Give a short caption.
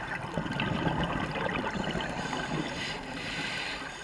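Scuba divers' breathing underwater, heard through an underwater camera housing.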